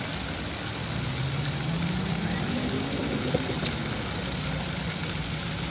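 A road vehicle's engine passing over steady background traffic, its hum rising in pitch and falling back between about one and a half and three and a half seconds in.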